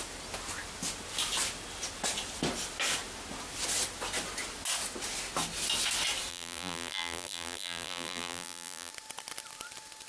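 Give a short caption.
Sheet-metal strips handled and scribed on a workbench: irregular metallic clinks, taps and scrapes.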